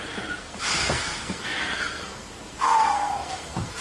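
A man breathing hard while exercising: a series of faint, sharp breaths in and out, with a short voiced exhale that falls in pitch about three seconds in.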